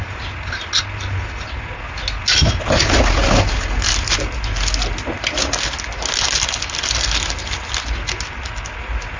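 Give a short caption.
Packaging being handled during an unboxing.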